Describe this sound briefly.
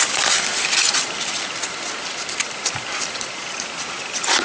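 A stack of trading cards being handled and shuffled through in the hands.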